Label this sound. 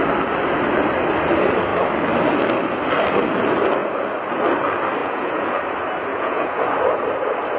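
jet engine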